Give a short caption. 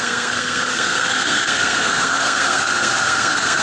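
Wind rushing over the microphone of a sport bike's on-board camera at road speed, with a thin high whistle and the engine faint underneath.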